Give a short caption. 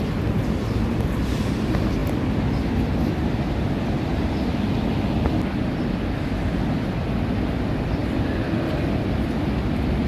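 Steady outdoor ambience: a low rumble of wind on the microphone over distant city traffic, with faint far-off voices now and then.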